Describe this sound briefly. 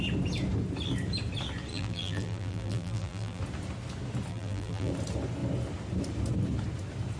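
Light monsoon rain falling as it nearly stops, with a low rumble that swells and fades several times.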